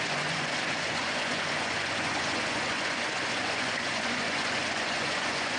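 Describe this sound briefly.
Shallow river flowing over rocks.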